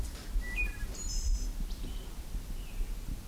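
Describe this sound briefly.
Birds chirping faintly in the background: a few short high calls scattered through, over a low rumble.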